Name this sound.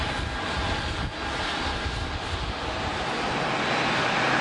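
aircraft engine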